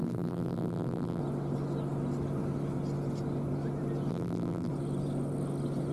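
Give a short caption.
Steady low hum with a few even tones in it, holding level throughout, with faint scattered ticks and chirps above it.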